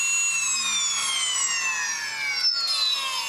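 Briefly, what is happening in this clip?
MAC 2000W lawnmower motor running unloaded on a 20S pack (about 76 V) and whining as it is spun up and down.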